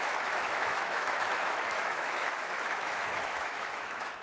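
Audience applause from a large hall crowd, steady, then dying away near the end.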